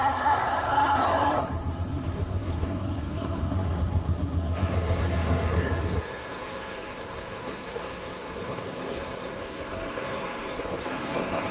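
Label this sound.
train horn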